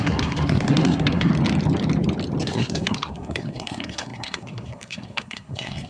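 Wood campfire crackling faintly: many small, irregular pops and snaps over a low rumble of flame that eases off about halfway through.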